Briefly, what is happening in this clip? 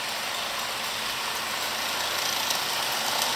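HO scale model trains running on sectional track.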